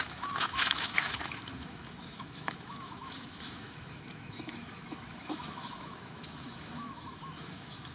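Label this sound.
leaf rustling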